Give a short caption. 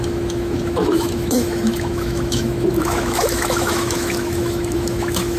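Pool water splashing and trickling as a swimmer moves to the edge and climbs out by the stair rail.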